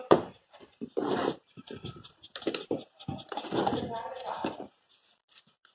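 A man's voice speaking softly in short bursts, with a few sharp clicks in between, and going quiet about four and a half seconds in.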